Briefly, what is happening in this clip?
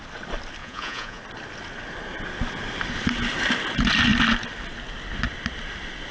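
Shallow beach surf swishing and splashing around a camera held at the water's surface.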